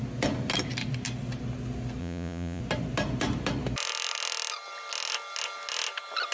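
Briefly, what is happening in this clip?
Hammer tapping a 3/16 punch to drive the pin into the shifter linkage through the short-shift plate.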